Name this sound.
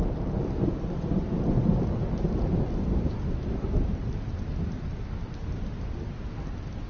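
rain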